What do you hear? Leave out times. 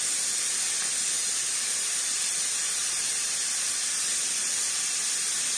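Aluminium stovetop pressure cooker whistling, venting steam through its weight valve in a loud, steady hiss. This is the third whistle, the sign that the rice inside is cooked.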